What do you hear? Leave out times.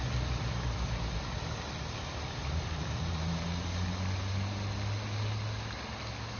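Steady splashing of a large fountain's many jets falling into its basin, mixed with the low running of street traffic.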